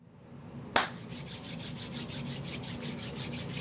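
Fades in, then a sharp hit about a second in, followed by fast, even ticking, about seven ticks a second, over a low wavering tone.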